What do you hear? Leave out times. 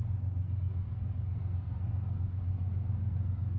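Freight train led by GE diesel locomotives approaching with a steady low engine drone.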